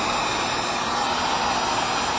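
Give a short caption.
Wagner electric heat gun running steadily, a constant rush of blown hot air with no change in level. It is heating a hand-wound subwoofer voice coil to set the Loctite on its windings.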